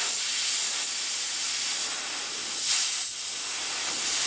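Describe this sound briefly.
Air hissing steadily out of a nail puncture in the inner shoulder of a light-truck tire, the tire losing pressure through the open hole left by the pulled nail.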